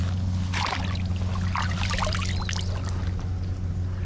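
Water splashing and trickling, with a sharp splash about a second in, over a steady low hum.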